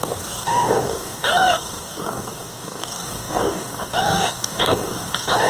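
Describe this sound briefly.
A nursing mother cat purring steadily.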